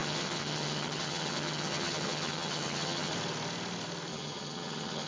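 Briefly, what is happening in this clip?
Small 100cc quad ATV engine idling steadily while its carburetor and throttle cable are adjusted.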